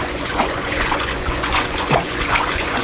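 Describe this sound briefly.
Small, irregular water splashes and lapping as a toddler in an inflatable swim ring paddles with her hands in a pool.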